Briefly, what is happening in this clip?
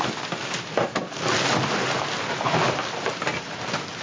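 A flat shovel scraping along a hard floor and scooping mixed rubbish, which clatters, crinkles and clinks as it is shovelled up and tipped into a bin, with a few brief pauses.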